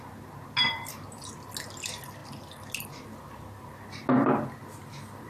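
Glassware clinking and knocking on a tabletop: one ringing glass clink about half a second in, a faint tick later, and a pair of heavier knocks near the end.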